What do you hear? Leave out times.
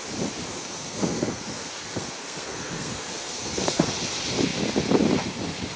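Wind buffeting the microphone in several gusts, over the quiet whoosh of two small 1 kW Windmax wind turbines spinning fast in a strong breeze.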